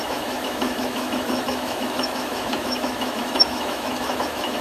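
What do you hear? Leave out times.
A metal lathe running steadily while a spinning thread tap cuts teeth into a gear blank, hobbing a worm wheel as the blank turns against it. The lathe gives a steady hum under a dense cutting noise, with a few faint sharp ticks.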